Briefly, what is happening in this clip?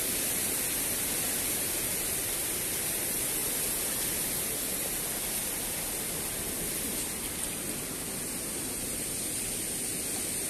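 Steady rushing of river water spilling over a low concrete weir, an even noise that holds at one level throughout.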